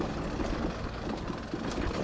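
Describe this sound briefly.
Mountain bike rolling fast down a rough dirt trail: a steady rumble of tyres and frame over the ground.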